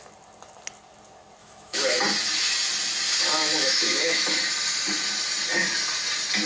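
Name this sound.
television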